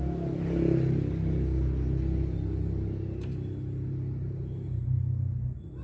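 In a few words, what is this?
vehicle engine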